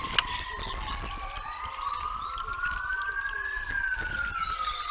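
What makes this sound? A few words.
siren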